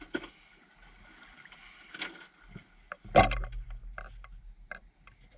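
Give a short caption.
Small fishing boat's hull slapping on choppy waves.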